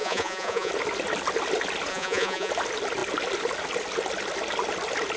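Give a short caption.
Shallow rocky stream babbling as water runs and splashes over stones.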